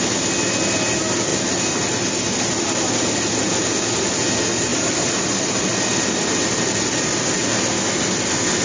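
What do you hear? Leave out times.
Machinery of a running short-cycle melamine laminating press line.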